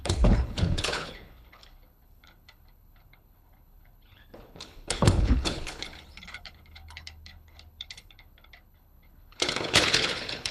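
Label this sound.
door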